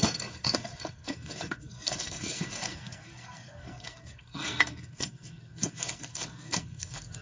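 Irregular metallic clicks and light knocks as a washing machine motor's wound stator is pushed and worked into its metal mounting bracket by hand, with a louder knock near the middle.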